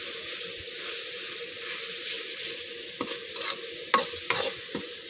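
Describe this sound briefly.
A metal spatula stirs and scrapes grated coconut and sugar around a wok over a steady frying sizzle.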